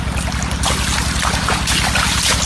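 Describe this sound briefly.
Shallow stream running, with stretches of splashing as a person wades barefoot through the water.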